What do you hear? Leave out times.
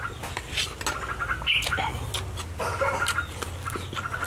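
Close-up eating sounds: chewing and smacking with many sharp mouth clicks.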